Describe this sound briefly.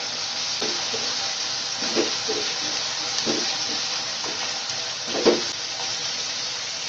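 Chopped chilies, tomato and onion sizzling steadily in oil in a small nonstick saucepan. A few short knocks and scrapes come from a silicone spatula as the vegetables are stirred.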